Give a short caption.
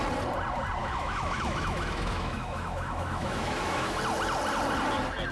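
Several police sirens sounding over one another, sweeping rapidly up and down in pitch, over the low rumble of car engines.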